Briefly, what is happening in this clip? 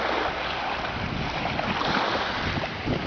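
Surf washing onto a beach.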